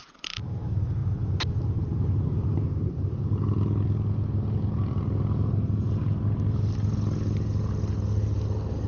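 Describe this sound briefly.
An engine running steadily, a low pitched rumble, with a few light clicks over it.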